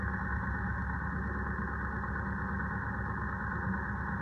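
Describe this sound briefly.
Motorcycle engine running at road speed, with wind rushing over the microphone.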